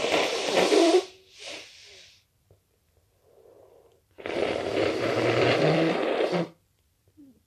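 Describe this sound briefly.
A person with a head cold breathing loudly and raspily, like snoring.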